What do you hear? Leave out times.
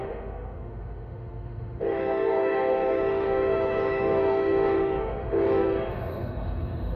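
Norfolk Southern freight locomotive's air horn sounding in separate blasts.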